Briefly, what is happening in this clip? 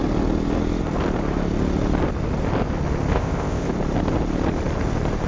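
Motorcycle engine running while the bike is ridden, heard from the rider's seat.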